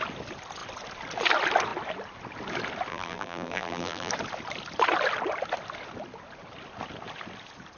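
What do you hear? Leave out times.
Canoe paddle strokes in choppy water.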